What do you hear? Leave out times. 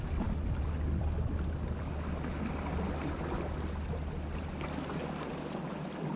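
Wind buffeting the microphone, with a low rumble that comes and goes, over calm sea washing around shoreline rocks.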